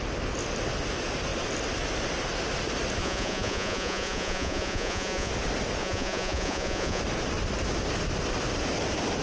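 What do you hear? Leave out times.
Ocean surf washing in steadily, with wind rumbling on the microphone.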